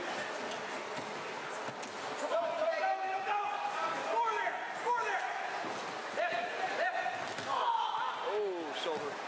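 Wrestling room practice noise: a steady hubbub of many wrestlers drilling, with scattered thuds of bodies and feet on the mats. Raised voices call out from about two and a half seconds in to near the end.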